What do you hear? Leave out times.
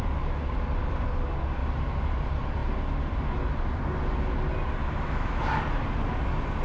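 A car being driven: a steady low rumble of engine and road noise, with a few faint brief swells over it.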